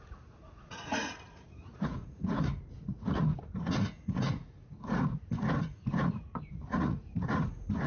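Coconut half scraped by hand against the curved iron blade of a traditional coconut scraper on a wooden board: regular rasping strokes, about two a second, starting about half a second in.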